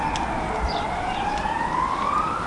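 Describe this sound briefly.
An emergency-vehicle siren wailing.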